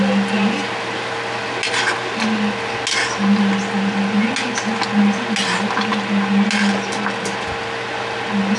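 Metal ladle clinking and scraping against a stainless steel pot while stirring soup with shellfish in it: a handful of sharp clinks, roughly a second apart, over a steady faint hum.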